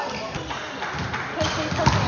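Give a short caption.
Indoor volleyball rally in a large gym.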